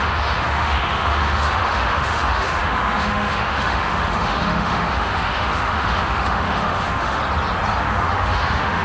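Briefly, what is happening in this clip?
Steady outdoor background noise, a hiss with a low rumble underneath, with faint small-bird chirps scattered through it.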